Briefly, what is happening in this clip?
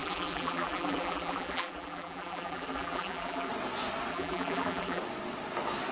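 Steady machine hum, like a room fan or cooler running, with a few light clicks and knocks scattered through it.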